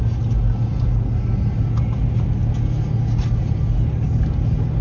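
Steady low rumble of an idling car heard from inside the cabin, with a few faint clicks.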